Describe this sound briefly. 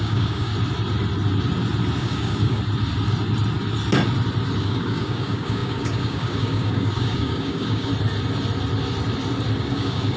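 Steady mechanical hum of kitchen equipment running, with a few light clicks and knocks.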